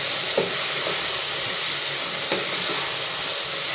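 Chicken pieces and onions sizzling in oil and masala in a nonstick wok, stirred with a wooden spatula, with a couple of short scrapes of the spatula against the pan.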